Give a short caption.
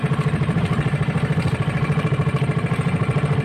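Small outrigger fishing boat's engine running steadily, a loud, even drone.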